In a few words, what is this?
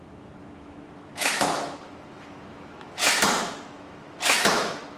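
airsoft gun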